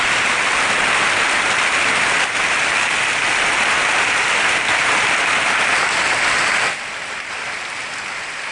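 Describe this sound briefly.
Heavy rain pouring down and splashing on waterlogged ground and puddles, a dense steady hiss.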